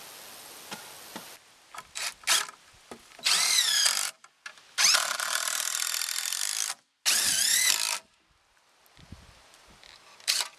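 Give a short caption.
Cordless drill driving screws through a metal joist hanger into a wooden platform frame, in several short runs whose motor pitch wavers up and down. Before the drilling, a few sharp knocks.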